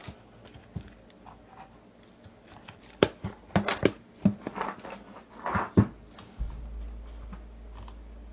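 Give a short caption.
Scattered clicks, taps and short rustles of objects being handled on a tabletop, with a few sharper knocks.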